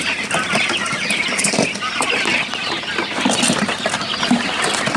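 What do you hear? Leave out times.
A pen full of month-old quail chirping and calling without a break, with scattered short ticks and brief wing flutters as the birds move about.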